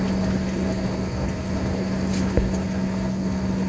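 Steady airliner cabin noise while taxiing after landing: a constant low hum with a fainter higher tone above it, and a single faint knock about two and a half seconds in.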